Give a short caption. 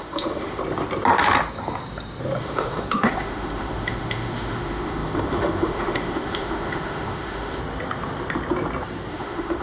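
Water poured from a glass electric kettle into a drinking glass, with several sharp clinks of glass and dishes.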